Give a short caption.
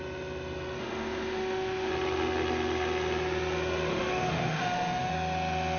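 Electric SAB Goblin 500 RC helicopter in flight.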